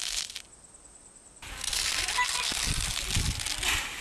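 Pigs feeding on leafy plants and rooting through dry leaves: a run of crunching, crackling snaps of chewing and rustling. It drops out for about a second near the start, then starts again with some duller thuds in the middle.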